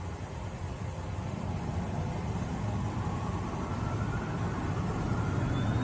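Small business jet's turbofan engines spooling up for takeoff, heard from inside the cabin: a low rumble that grows steadily louder, with a thin whine that rises in pitch.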